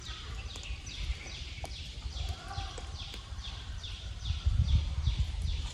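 A small creature's high, falling chirp, repeated steadily about two to three times a second, over a low rumble that swells after the midpoint.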